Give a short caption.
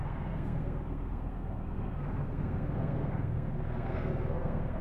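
Steady propeller hum of a small multirotor drone in flight.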